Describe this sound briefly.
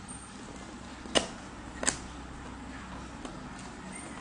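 Paperboard product box handled and opened by hand: a few sharp clicks and snaps of card as the flap is worked loose, three of them loud, over a steady low background hum.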